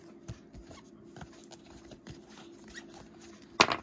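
Sportflics trading cards, their faces of hard plastic, being handled and flipped through by hand on a tabletop: light scratchy ticks and rustles as the cards slide over one another. A louder cluster of sharp clicks comes near the end.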